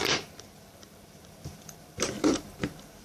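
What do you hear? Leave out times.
Plastic makeup containers clicking and clattering as they are handled and opened on a tabletop.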